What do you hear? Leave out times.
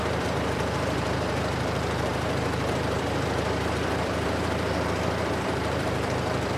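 Band sawmill's gasoline engine idling steadily.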